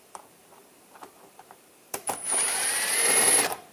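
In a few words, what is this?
cordless drill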